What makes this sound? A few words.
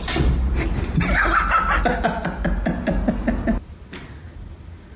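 cat toy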